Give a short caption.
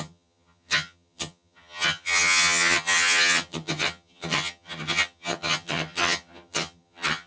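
Small magnetic balls clicking and clattering as sheets of them are snapped together and pressed into place: single sharp clicks between bursts of rapid rattling ticks.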